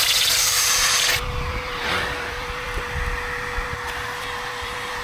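Vacuum cleaner running through a long corrugated hose with an extension nozzle, sucking air and loose mud from a rooftop RV air conditioner's fan housing. There is a loud rush of air for about the first second and a half, then it drops quieter over a steady motor hum.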